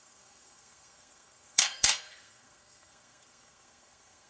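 Two sharp metallic clangs about a quarter second apart, with a brief ring: a metal spoon knocked against the rim of a steel skillet.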